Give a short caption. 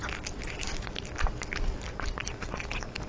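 A cat eating from a stainless steel bowl right next to a microphone: close, rapid chewing and crunching clicks.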